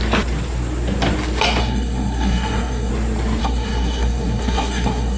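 Kitchen utensils tapping and clicking during food prep: a spoon against a bowl and a knife slicing strawberries, a few sharp taps with the loudest about one and a half seconds in. Under them runs a steady low hum.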